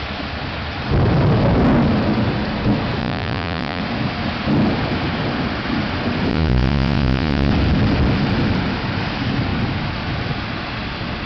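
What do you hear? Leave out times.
Heavy rain falling on a flooded street, a steady hiss.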